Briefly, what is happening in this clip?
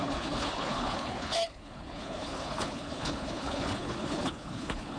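A ChS200 two-section high-speed DC electric locomotive passes at speed with a passenger train, making a loud, even rush of noise.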